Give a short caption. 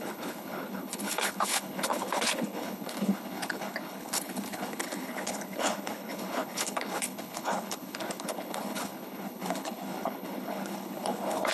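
Hand work in a motorcycle's engine bay: faint rustling and scraping of a cloth and parts being handled, broken by scattered sharp clicks and knocks of plastic and metal pieces.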